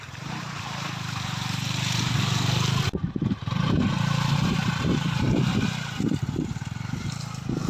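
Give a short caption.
Yamaha MT-15's single-cylinder engine running and growing louder as the bike approaches.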